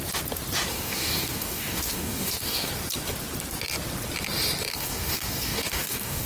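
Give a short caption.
A person picking apart and chewing a small roasted bird: faint, scattered small crunches and clicks of flesh and little bones, over a low steady background.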